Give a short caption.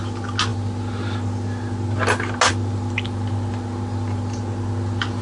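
A few sharp, scattered clicks and taps of metal tools and engine parts being handled on a workbench, over a steady low hum.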